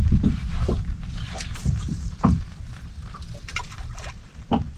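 Water lapping and slapping against the hull of a small boat, with a low rumble that eases off and scattered sharp slaps and clicks.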